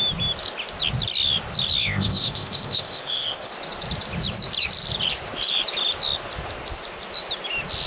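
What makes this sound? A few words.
bird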